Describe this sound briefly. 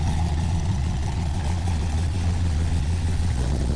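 The 1955 Chevrolet Bel Air's 327 V8, fitted with chrome headers, idling steadily.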